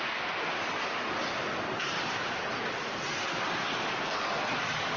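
Ice rink sound during play: skate blades scraping and cutting the ice over a steady arena noise, with a few sharper scrapes in the middle.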